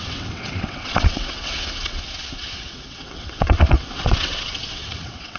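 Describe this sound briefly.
Skiing heard from the skier's own camera: skis scraping over packed snow and wind rushing on the microphone, with many short knocks and bumps.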